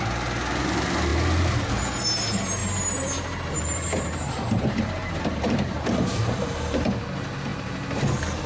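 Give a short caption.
Diesel engine of a side-loading yard-waste garbage truck running and revving as it backs up and pulls away.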